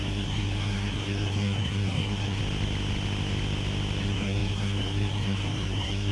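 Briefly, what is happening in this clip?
A steady low hum with an even hiss, unchanging throughout, with a few faint ticks.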